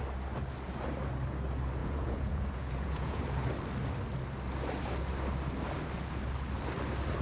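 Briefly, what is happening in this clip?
A boat's engine runs with a steady low hum, mixed with water washing past the hull and wind buffeting the microphone.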